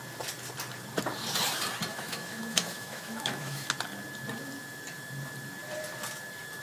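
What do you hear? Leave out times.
Shetland sheepdog eating from a plastic basin: scattered clicks and crunches of chewing food and of food knocking against the bowl.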